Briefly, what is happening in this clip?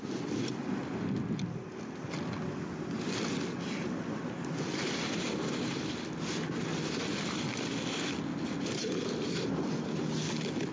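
Rummaging through a dumpster: trash rustling, crackling and scraping, over a steady low hum from a running vehicle.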